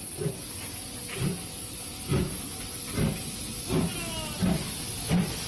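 JNR Class C11 steam tank locomotive (C11 325) pulling out, its exhaust chuffs quickening from about one a second over a steady hiss of steam. A few short falling squeals come in near the middle.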